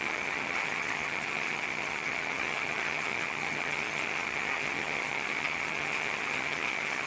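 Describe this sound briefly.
Steady rain falling onto the water of a puddle, a dense, even hiss of drops striking the surface.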